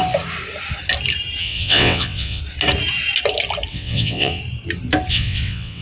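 Steel ladle stirring a pot of thin curry gravy, clinking and scraping against the metal pot in a string of short, irregular taps that ring briefly, with soft sloshing of the liquid.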